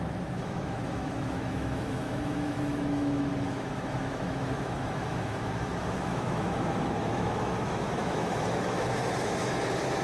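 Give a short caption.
A Rhaetian Railway locomotive passing a level crossing, heard from inside a car with its engine running.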